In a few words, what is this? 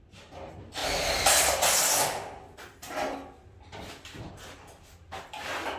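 drill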